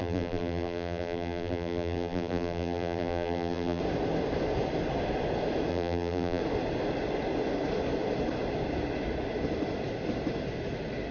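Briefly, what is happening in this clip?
Green China Railway passenger coaches rolling past on the track.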